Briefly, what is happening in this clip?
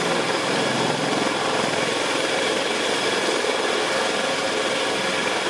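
Sikorsky CH-53K King Stallion heavy-lift helicopter in low flight: the steady whine of its three GE38 turboshaft engines, several high tones at once, over a rushing rotor noise.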